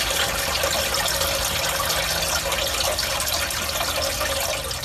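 Water steadily draining out of a closed-cooled Volvo marine engine's raw-water side through its drain after the plunger is pushed down, emptying it for winter; a continuous trickling hiss.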